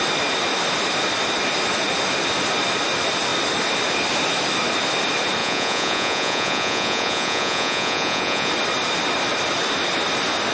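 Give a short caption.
Jet engine running on an aircraft carrier's flight deck: a loud, steady rush with a high, steady whine over it.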